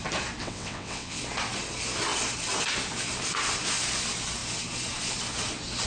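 Clear plastic bag crinkling and rustling in the hands in irregular scratchy bursts, loudest in the middle, over a low steady hum.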